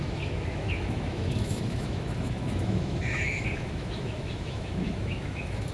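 A few short, high chirping animal calls, the longest about three seconds in, over a steady low background hum, with a sharp click near the end.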